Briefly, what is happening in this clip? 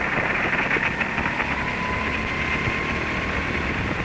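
Go-kart driving, heard from an onboard camera as a muffled, steady rush with a faint high whine.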